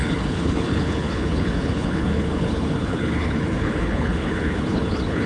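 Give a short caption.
Boat engine running steadily, an even drone.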